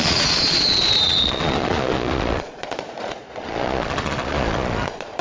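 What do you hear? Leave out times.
Aerial fireworks going off overhead.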